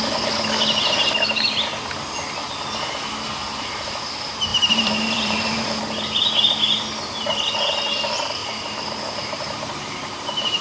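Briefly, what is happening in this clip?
Insects trilling in repeated pulsing bursts over a steady high whine.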